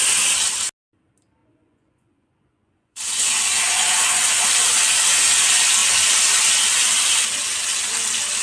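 Marinated chicken drumsticks sizzling in hot oil and ghee as they are laid into a frying pan. The sizzle cuts out for about two seconds about half a second in, then resumes and eases slightly near the end.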